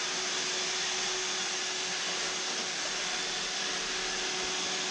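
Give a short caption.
iRobot Roomba 694 robot vacuum running: a steady, even whooshing noise from its motor and brush.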